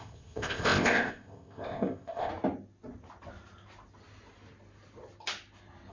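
Kitchen clatter of a drawer and dishes being handled: a loud rattle about a second in, two smaller knocks around two seconds in, and a sharp click near the end.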